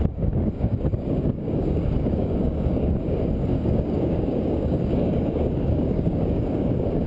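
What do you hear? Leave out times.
Steady wind rumble buffeting the microphone of a moving motorcycle taxi, with the motorcycle's engine running beneath it.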